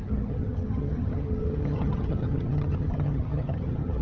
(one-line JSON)
{"title": "Parallel sonic worlds: Birchtrees & Tate Modern riverside, Bankside, London, UK - Parallel sonic worlds: Birchtrees & Tate Modern riverside", "date": "2022-05-16 13:44:00", "description": "The bright green birch leaves looked beautiful as they shimmered in the wind on this sunny day. The sound is quiet but easy to hear. The movement also creates a vibration in the wood of the tree. This track uses a combination of normal and contact mics to crossfade from the outside atmosphere, where a distant guitarist entertains in front of the Tate Gallery, to the internal fluttering as picked up by a contact mic on the tree itself. When the wind drops the vibration in the wood disappears too.", "latitude": "51.51", "longitude": "-0.10", "altitude": "3", "timezone": "Europe/London"}